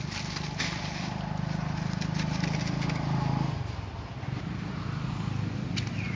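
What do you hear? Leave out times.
Steady low hum in the background.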